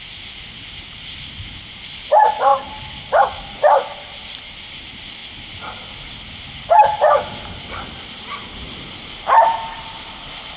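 A dog barking in short, sharp barks: a quick pair, two single barks, another pair, and a last bark near the end.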